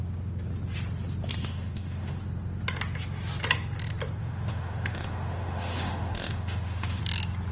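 Socket ratchet clicking in short, irregular runs as a Mitsubishi Evo 9's 4G63 engine is turned over by hand at the crankshaft bolt to check the timing marks after a new timing belt. A steady low hum runs underneath.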